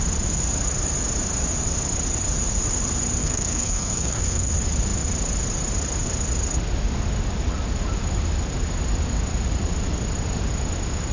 Vilkijos apylinkių seniūnija, Litouwen - Cicadas
Cicadas in a apple tree orchard.
Lithuania, 23 August, ~20:00